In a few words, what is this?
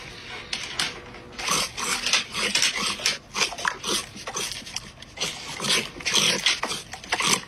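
dog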